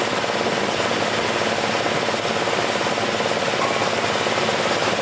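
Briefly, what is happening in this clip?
ŻEFAM DVBA wood chipper-shredder, driven by an electric motor, running steadily at speed just after start-up: an even mechanical hum with a held tone.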